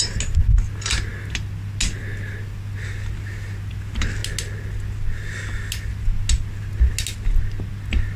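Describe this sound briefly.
Torque wrench ratcheting on the cylinder head bolts of a Honda QR50 engine as they are tightened: sharp metallic clicks at irregular intervals.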